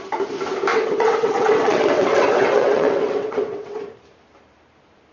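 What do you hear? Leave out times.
Hard objects clattering and rattling, of the kind heard from dishes or cutlery. A few sharp clicks come first.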